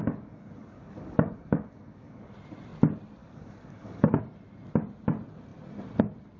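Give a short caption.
Distant aerial firework shells bursting.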